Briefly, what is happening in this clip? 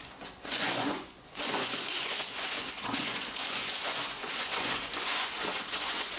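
A plastic poly mailer bag being torn open and pulled apart by hand: a dense crackling, crinkling rustle of the film.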